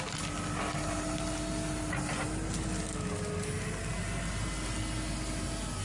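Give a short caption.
Backhoe loader's diesel engine running steadily while it digs, its note shifting slightly a few times as the hydraulics work. The bucket scrapes and knocks against soil and roots.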